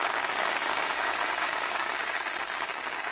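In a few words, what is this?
applause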